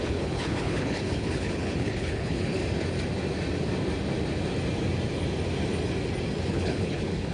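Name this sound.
freight train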